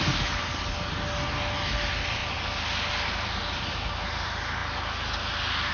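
Strong, steady wind rushing past the microphone with a low rumble, and a faint steady hum underneath.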